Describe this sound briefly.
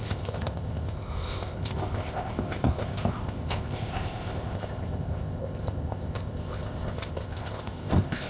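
Steady low hum of a car's cabin.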